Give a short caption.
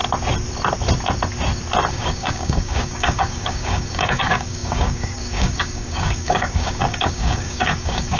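Small, irregular metal clicks and taps of a C-clamp being handled and its screw turned by hand, clamping canvas to the pop-up camper's aluminium track.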